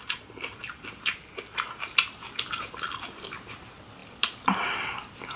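Close-miked mouth sounds of chewing raw vegetables: a scatter of small crisp clicks and crunches. About four and a half seconds in there is a short, soft rush of noise.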